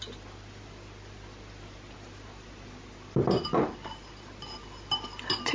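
Metal teaspoon clinking against a ceramic bowl of coffee while stirring: two sharp clinks a little after halfway that ring briefly, then a few lighter taps.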